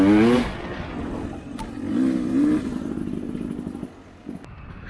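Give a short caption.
Sherco SE300 Factory 300cc two-stroke enduro motorcycle accelerating hard.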